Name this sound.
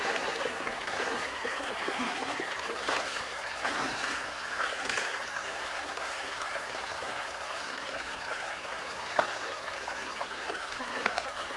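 stream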